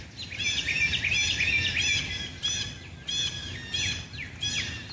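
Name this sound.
songbird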